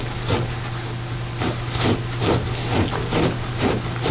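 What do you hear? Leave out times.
A Jack Russell terrier scrabbling with its paws under a wooden cabinet, scraping and rubbing against carpet and wood as it tries to reach a stuck ball.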